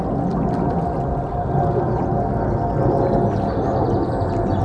Elisabethweg, Berlin, Germany - Fast flowing river Panke, gloops, three planes and a water sprinkler
The sound of the wealthy back gardens of Pankow.
20 April 2019, ~12:00